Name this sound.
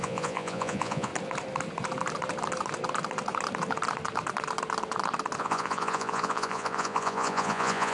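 horse hooves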